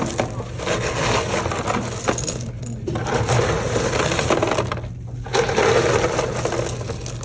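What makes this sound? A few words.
ceramic tiles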